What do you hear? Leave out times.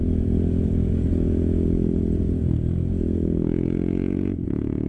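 Motorcycle engine running under way, heard from the bike itself.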